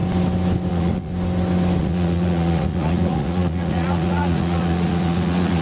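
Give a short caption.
Motorboat engine opened up to pull a water skier out of the water.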